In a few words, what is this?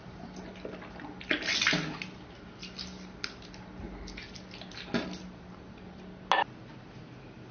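sink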